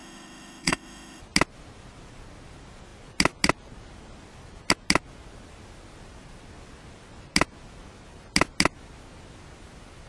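Computer mouse button clicking, a mix of single clicks and quick double-clicks, about nine clicks in all with pauses of a second or two between them.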